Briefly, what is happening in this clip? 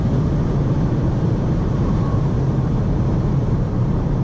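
Inside the cabin of a SEAT Leon slowing down from about 240 km/h on a motorway: steady wind and tyre roar over a low drone that sinks slightly in pitch as the speed falls.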